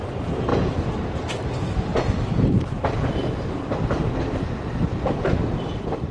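Indian Railways passenger coach running on the track: a steady rumble with irregular clicks and knocks of the wheels over rail joints and points, and a faint high squeal now and then.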